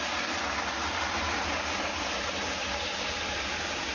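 Water from a reservoir outlet gushing through the opened gate valve into a concrete pressure-break box. It makes a loud, steady rush with a deep rumble underneath, starting suddenly as the flow is let through.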